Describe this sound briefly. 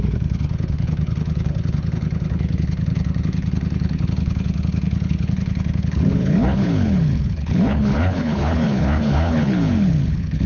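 Ducati Panigale V4 SP's V4 engine, fitted with an aftermarket exhaust, idling steadily.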